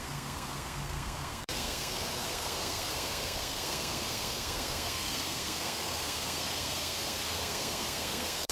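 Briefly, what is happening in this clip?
Water gushing from a sheared-off fire hydrant: a steady rushing hiss of spray and falling water.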